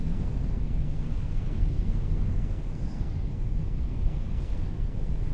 Am Molenkopf, Köln, Deutschland - ship upstream
heavy ship going slowly upstream